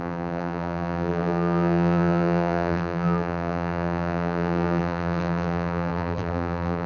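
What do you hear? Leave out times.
Sports car engine heard from inside the cabin during a track lap. The revs climb and fall several times as the car accelerates and lifts off.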